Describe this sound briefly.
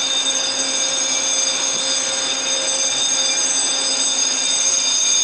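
Panama Canal lock machinery giving a steady, high-pitched mechanical whine.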